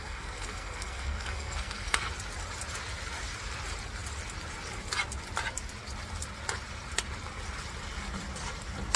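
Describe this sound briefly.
Chicken tocino simmering and sizzling in its sauce in a pan on a gas grill burner, over a steady low rumble.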